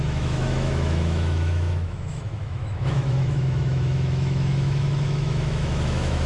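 Semi-truck's diesel engine heard from inside the cab, pulling hard as the truck accelerates onto the highway. The engine drops off for about a second near the middle, as at a gear change, with a click as it pulls again.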